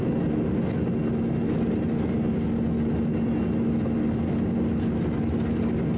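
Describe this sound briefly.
Airbus A319 jet engines at takeoff thrust, heard inside the cabin.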